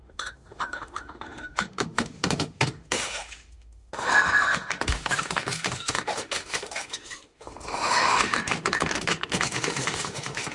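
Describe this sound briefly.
Glass bottles tumbling down concrete stairs and shattering: clusters of sharp impacts, breaking glass and clinking shards. This repeats in about six separate drops, each cut off abruptly.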